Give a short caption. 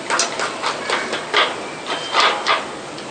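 Irregular clicks and short clattering crunches from a puppy in a wire crate as it moves about and noses into its plastic food bowl.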